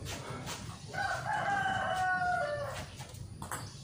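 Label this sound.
rooster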